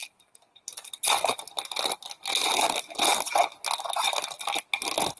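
The foil wrapper of a 1997-98 SPX hockey card pack crinkling and tearing as it is ripped open and the cards are pulled out. It comes as a run of irregular crackles starting about a second in.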